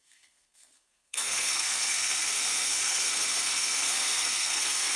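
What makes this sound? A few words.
power tool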